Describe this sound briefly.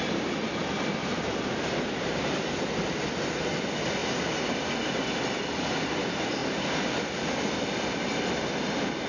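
Freight train of hopper wagons passing close at speed: a steady, loud rumble and clatter of wheels on the rails.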